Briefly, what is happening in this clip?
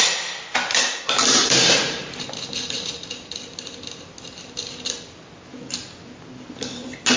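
Steel parts of a blacksmith's anvil tool being set down and fitted together on an anvil: a long run of separate metallic clinks and knocks, some ringing briefly.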